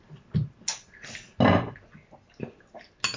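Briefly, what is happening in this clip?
Close-up eating sounds of moose meat being picked and eaten off the bone: scattered faint wet mouth and finger noises.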